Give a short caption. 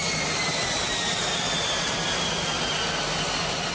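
F-35B Lightning II's F135 jet engine and lift fan roaring as it hovers over the deck for a vertical landing.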